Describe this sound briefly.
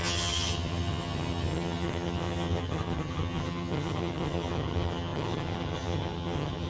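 Vintage BMT BU wooden gate car train moving along elevated track, a steady noise of its wheels running on the rails.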